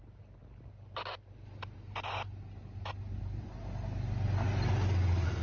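Amtrak diesel locomotive approaching at speed and passing close, its low engine drone growing steadily louder from about three seconds in, followed by the rumble of its Amfleet coaches on the rails. Two short bursts of noise come about a second and a half and two seconds in.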